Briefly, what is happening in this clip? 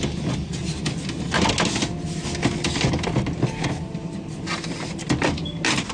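Scattered clicks and knocks of the plastic instrument cluster and dash trim of a 2004 Pontiac Montana minivan being worked under the steering wheel, a handful of separate sharp knocks over a low steady hum.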